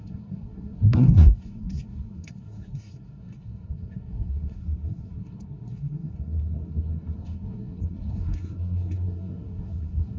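Car driving on a wet road, heard from inside the cabin: a steady low rumble of engine and tyres with scattered light ticks. About a second in comes one short, loud thud.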